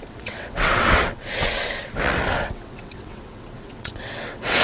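Slurping jjamppong noodles (spicy seafood noodle soup): three quick slurps in the first few seconds and another near the end.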